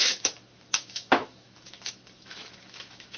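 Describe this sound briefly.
Plastic zip-top bag crinkling as it is handled and folded.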